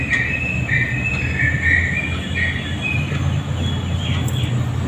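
A bird chirping, a run of short high notes at two or three pitches that fades after about three and a half seconds, over a low steady hum.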